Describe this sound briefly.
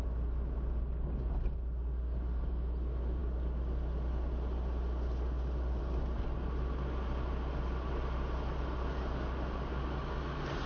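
Car engine and road noise heard from inside the cabin while driving, a steady low rumble.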